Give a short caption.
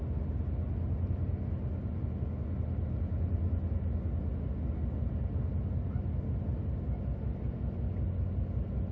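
Engines of the patrol vessel PM-27 Yoshino running steadily as she gets under way, a continuous low drone with a deep hum.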